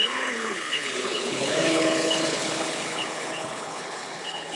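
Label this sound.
RC boat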